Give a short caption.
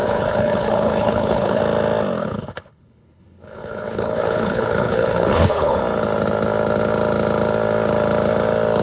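Homelite Super XL Auto two-stroke chainsaw idling.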